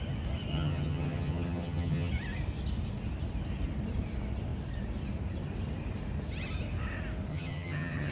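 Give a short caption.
A flock of mynas calling: scattered harsh chattering calls and a few drawn-out whistled notes.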